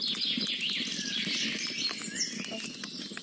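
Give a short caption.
Wood fire crackling with dense small pops and snaps.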